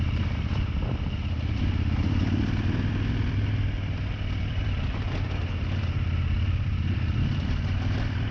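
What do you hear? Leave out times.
Motorcycle engine running steadily under way on a rough dirt trail, with occasional knocks and rattles from the bike over bumps.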